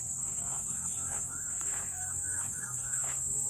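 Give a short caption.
Crickets trilling steadily at a high pitch.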